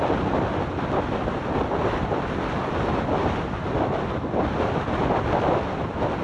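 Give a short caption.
Heavy wind rush buffeting the microphone of a motorcycle at highway speed, with the bike's running and road noise blended underneath.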